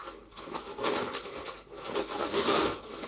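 European hornet rasping at the surface with its mandibles: irregular crackling and scraping in uneven surges, loudest about three seconds in.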